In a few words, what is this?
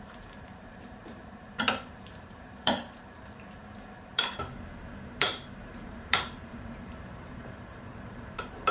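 spoon and bowl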